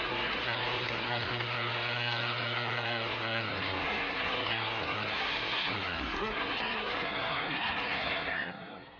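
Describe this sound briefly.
Electric glider's motor and propeller running steadily at full power with heavy wind rush on the onboard camera's microphone.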